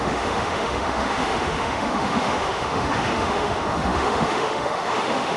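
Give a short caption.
Passenger coaches of an express train passing at speed.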